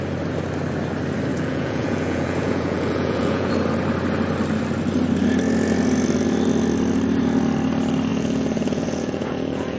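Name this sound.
train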